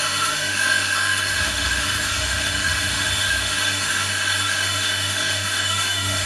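Small refrigeration vacuum pump running steadily, a constant hum with a whine over it, pulling a vacuum on the refrigerator's sealed system before it is charged with R600a.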